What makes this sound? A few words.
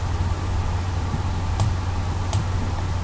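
computer mouse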